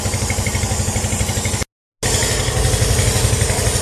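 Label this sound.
engine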